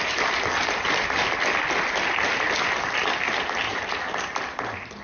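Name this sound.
applause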